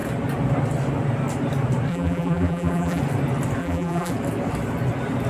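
Close wet chewing and mouth clicks of someone eating rice and curry by hand, with soft squishing of food between the fingers, over a steady low hum.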